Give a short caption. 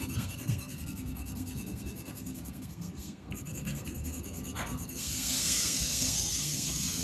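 Red coloured pencil scratching back and forth on paper as an area is coloured in.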